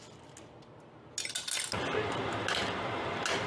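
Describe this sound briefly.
Popcorn kernels popping inside an aluminium beer can heated on a gas burner.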